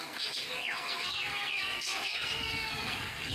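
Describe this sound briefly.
A flock of sparrows chirping busily, with many short overlapping chirps.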